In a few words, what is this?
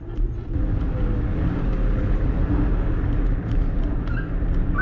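vehicle engine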